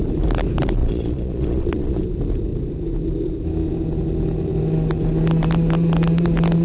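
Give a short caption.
Race car engine at high revs, heard from inside the cabin.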